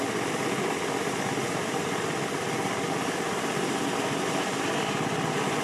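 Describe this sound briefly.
Medical helicopter running on the helipad, its turbine engines whining and rotor turning steadily ahead of lift-off.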